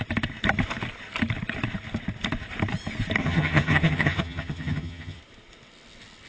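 Handling noise: a sleeve and hand rubbing and knocking against the GoPro camera's housing in a fast, irregular clatter, which stops about five seconds in. After that only the faint rush of the river rapids is left.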